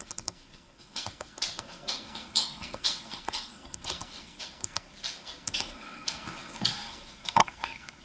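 Typing on a Dell Inspiron 1200 laptop keyboard: irregular key clicks that start about a second in, with one louder keystroke about seven seconds in.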